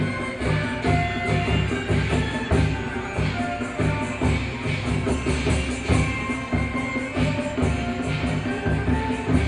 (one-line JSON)
{"title": "Sanzhong District, New Taipei City - Traditional temple festivals", "date": "2012-11-04 09:53:00", "latitude": "25.08", "longitude": "121.48", "altitude": "7", "timezone": "Asia/Taipei"}